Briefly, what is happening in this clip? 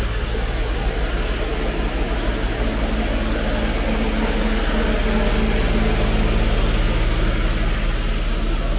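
Steady low hum of a parked delivery truck's motor running.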